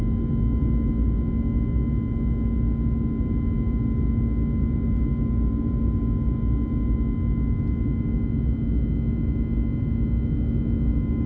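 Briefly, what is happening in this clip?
Steady cabin drone of an Airbus A321neo in flight, heard from a window seat over the wing: the rush of its CFM LEAP-1A turbofans and the airflow, with a steady low hum and a fainter high whine that do not change.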